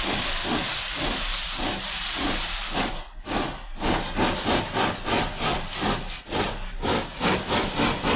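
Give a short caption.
Pacific-type (4-6-2) steam locomotive starting a heavy express up a gradient: its exhaust beats, over hissing steam, come faster and faster.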